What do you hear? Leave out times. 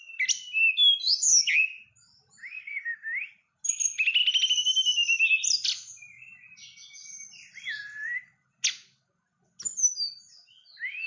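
Caged male tledekan gunung (hill blue flycatcher) singing at length: a varied run of clear whistled phrases that glide up and down, with a few rapid trills, broken by short pauses.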